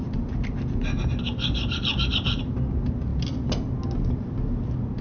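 A knife sawing through a soft slider bun and scraping on a plate, a rasping that lasts about a second and a half, followed a second later by a couple of light clicks.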